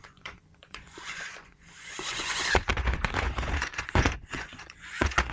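Remote-control El Toro Loco monster truck driving over things on the floor: its small electric motor running with many sharp knocks and clatters as it bumps over objects, louder and busier from about two seconds in.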